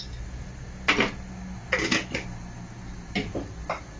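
Several short clicks and clatters, the loudest about a second in, as small whole spices are dropped into a non-stick frying pan of melted butter and handled at the stove.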